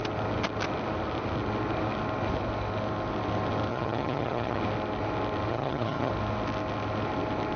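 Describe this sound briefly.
Electric motor and propeller of a radio-controlled FPV plane running steadily under power, a constant drone with a steady whine and wind rush, heard through the onboard camera.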